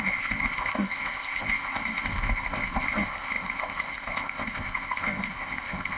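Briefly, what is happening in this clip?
Water rushing and slapping along the hull of a Solo sailing dinghy under way, with wind buffeting the camera microphone in a low rumble.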